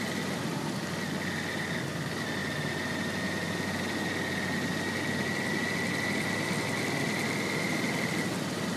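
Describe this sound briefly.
Yamaha VMAX1200's V4 engine running steadily under way, mixed with heavy wind rush over the onboard microphone. A thin, steady whistle sits above it.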